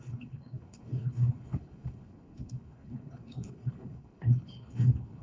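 Scattered computer clicks and keystrokes, with a few soft low thumps that are the loudest sounds, twice.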